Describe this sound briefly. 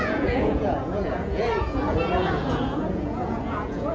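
Chatter of several people talking at once.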